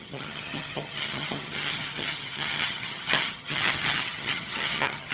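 Irregular rustling and crinkling of gauze and paper drapes handled by gloved hands pressing and wiping at a draining abscess incision, with a few sharper crackles about midway and near the end.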